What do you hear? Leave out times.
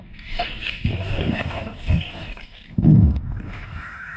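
Underwater breathing through a diver's regulator: a steady hiss on each inhale.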